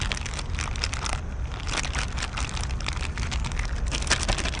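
Plastic zip-top bag crinkling in an irregular run of small crackles as it is handled with the marinating fish collar inside.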